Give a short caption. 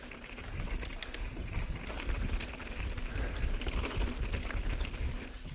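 Mountain bike riding fast over rocky, gravelly desert singletrack: tyres crunching over rock and loose stones and the bike rattling, with heavy wind buffeting on the microphone.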